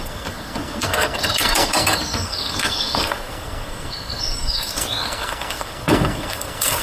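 Clicks and knocks of a fold-down table on a Land Rover Defender's rear door being unlatched and handled, a run of sharp clicks about half a second in and a knock about five and a half seconds in as a bottle is set down on it. Small birds chirp briefly in the background.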